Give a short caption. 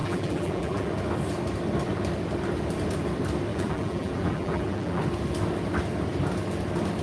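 Indesit IDC8T3 condenser tumble dryer running mid-cycle: a steady motor and fan hum with the drum turning, and scattered clicks and knocks.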